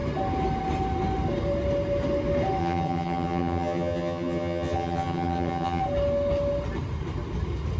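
Railway level crossing warning alarm sounding a two-tone signal, a higher and a lower tone alternating about once a second, stopping about seven seconds in, over a steady low rumble of rail traffic.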